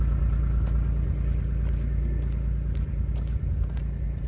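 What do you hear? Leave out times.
A vehicle engine idling steadily, growing gradually fainter.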